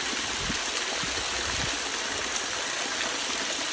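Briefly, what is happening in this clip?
Small waterfall: thin strands of water falling off a rock ledge and trickling and splashing over stones below, a steady even rush of water.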